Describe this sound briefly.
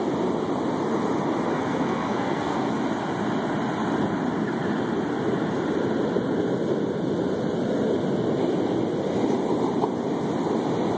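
Ocean surf breaking on a sandy beach: a steady, unbroken rush of waves.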